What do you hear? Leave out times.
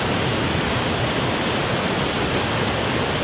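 Waterfall cascading over rock: a steady, unchanging rush of falling water.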